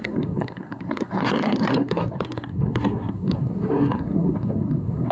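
Dorper sheep grazing close by: irregular crisp tearing and crunching of grass, with one louder rustling burst about one and a half seconds in.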